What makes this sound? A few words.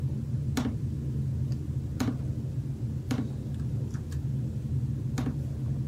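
clicks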